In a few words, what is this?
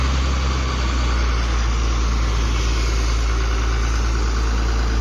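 motor grader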